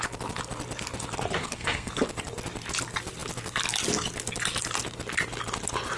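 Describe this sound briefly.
Seafood being chewed and bitten into, with irregular small crunches and clicks.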